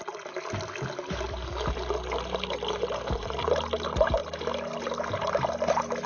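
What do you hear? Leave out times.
Water running, with many small irregular splashes and drips.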